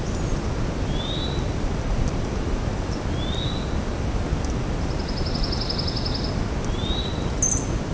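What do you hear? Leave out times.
Songbirds calling.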